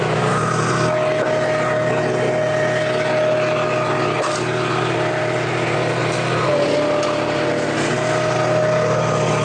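Gas engine of a Wolfe Ridge 35 HO log splitter running steadily under hydraulic load as ash rounds are split. A few sharp knocks of wood, about halfway through and twice near the end.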